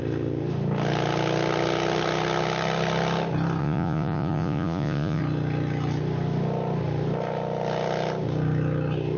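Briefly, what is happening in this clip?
2017 Harley-Davidson Road Glide Special's Milwaukee-Eight 107 V-twin running under way, its pitch rising and falling with the throttle and gear changes.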